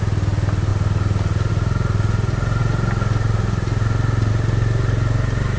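Bajaj Dominar 400's single-cylinder engine running steadily at low road speed, a low even thrum of firing pulses, heard from on the bike.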